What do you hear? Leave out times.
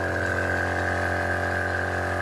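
Heavy-duty 12 V twin-cylinder portable air compressor running under load as it inflates a car tyre.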